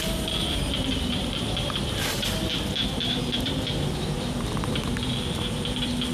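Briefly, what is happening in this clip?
Outdoor field ambience.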